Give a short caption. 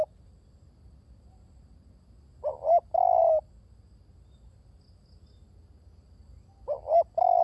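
Spotted dove cooing.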